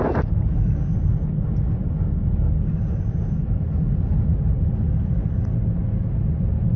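Steady low rumble of a road vehicle, following a louder rush of noise that cuts off about half a second in.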